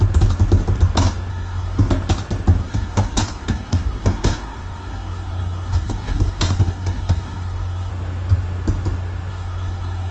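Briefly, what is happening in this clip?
Typing on a computer keyboard.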